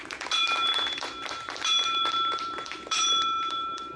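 A small metal percussion instrument rings a high, bell-like tone three times, each stroke left to ring, over a fast, irregular clicking rattle.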